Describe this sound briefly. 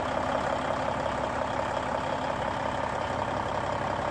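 Cummins N14 inline-six turbo diesel in a Peterbilt truck idling steadily, freshly rebuilt after an in-frame overhaul.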